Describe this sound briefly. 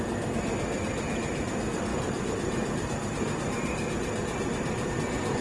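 Electric multiple unit standing at the platform with its doors open, its onboard equipment giving a steady hum and hiss with a faint high whine.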